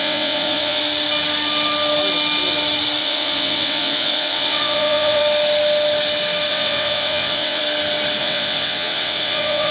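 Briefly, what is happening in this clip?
CNC router spindle carving a relief pattern into wood, with a steady high whine and a cutting hiss. Shorter higher tones come and go as the head moves along the cut.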